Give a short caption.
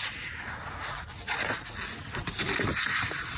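Paperback picture book being opened and its title page pressed flat by hand: faint paper rustling and sliding, with a few soft clicks.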